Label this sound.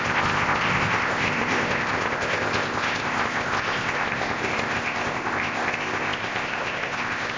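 applause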